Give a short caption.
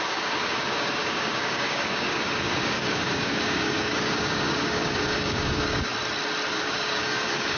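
Aston Martin Vanquish's naturally aspirated 6.0-litre V12 idling steadily, heard close up with the bonnet open.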